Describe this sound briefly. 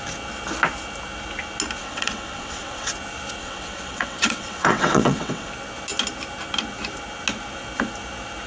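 Scattered small metal clicks and clinks of open-end wrenches being handled on a CNC router's collet nut while a new bit is tightened.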